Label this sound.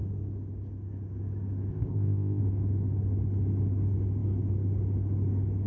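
turboprop aircraft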